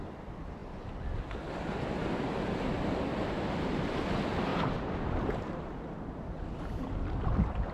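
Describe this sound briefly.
Shallow surf washing across a reef flat, rising and falling in long surges, with wind rumbling on the microphone.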